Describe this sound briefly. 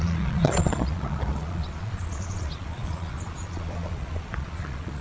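Outdoor ambience: wind rumbling on a phone microphone.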